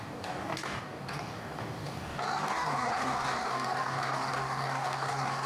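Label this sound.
blender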